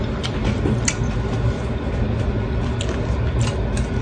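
A box full of tarot card decks being handled and lifted: several faint light clicks and soft rustles, over a steady low room hum.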